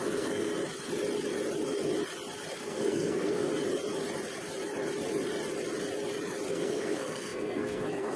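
Bench grinder's wire wheel spinning with a steel cold chisel held against it to clean the metal: a steady motor hum under a scratchy hiss, easing off briefly twice as the chisel is moved.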